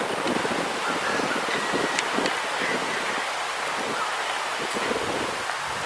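Wind on the microphone: a steady rushing with a few faint soft knocks.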